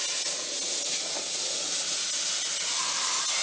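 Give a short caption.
Air plasma torch on a CNC plasma table hissing loudly as it cuts steel plate.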